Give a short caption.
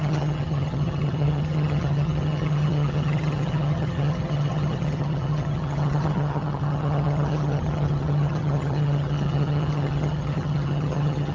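Small motorcycle's engine running at a steady cruise of 30 to 40 km/h, an even drone.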